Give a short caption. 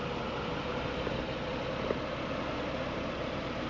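A steady engine hum with no changes in speed, under outdoor background noise.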